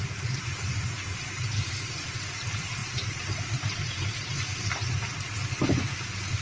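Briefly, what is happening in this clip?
Sliced shallots sizzling in hot oil in a nonstick wok, with scattered small pops and crackles.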